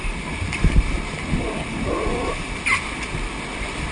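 Whitewater rapid rushing and churning around a raft, a steady roar of white water. A couple of low, dull thumps stand out about a second in.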